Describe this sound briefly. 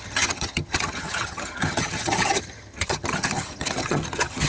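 Cardboard toy box being opened by hand.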